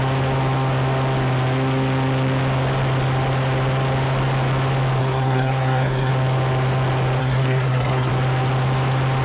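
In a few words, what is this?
model aircraft engine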